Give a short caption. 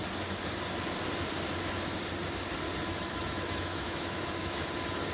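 Steady hiss of compressed air from a gravity-feed paint spray gun spraying paint, over a constant low machine hum.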